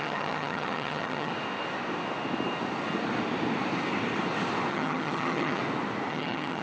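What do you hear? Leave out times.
Boeing 737-700's CFM56-7B turbofans spooling up to takeoff power.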